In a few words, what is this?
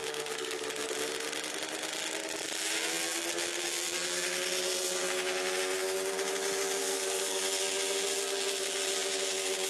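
snowmobile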